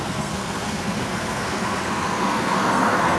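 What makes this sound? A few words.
floodwater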